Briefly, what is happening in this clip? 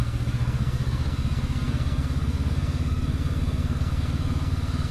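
Honda CB500X's 471 cc parallel-twin engine running as the motorcycle rides at low city speed.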